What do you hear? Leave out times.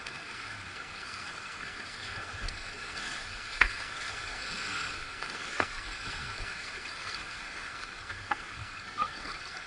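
Whitewater river water rushing steadily past a kayak.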